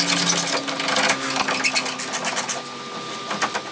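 Half-inch ratchet clicking rapidly and faintly as it winds out a loosened brake caliper carrier bolt. The clicks thin out and stop about three seconds in.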